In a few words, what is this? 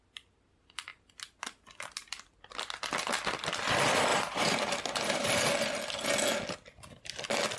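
plastic bag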